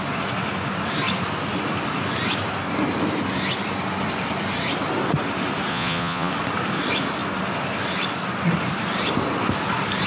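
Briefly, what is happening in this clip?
Insects singing steadily in high, unbroken trills.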